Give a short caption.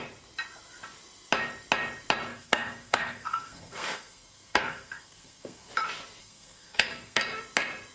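Oxy-acetylene torch hissing steadily.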